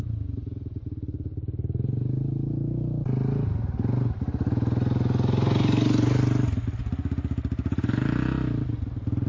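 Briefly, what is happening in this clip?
Quad bike (ATV) engines running and revving, the engine note rising and falling in pitch again and again.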